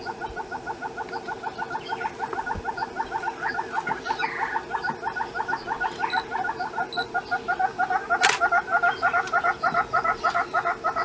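Southern red-billed hornbill giving its piping call: a long, rapid series of short notes, about six a second, growing louder over the run and breaking off briefly near the end. One sharp click sounds about two-thirds of the way through.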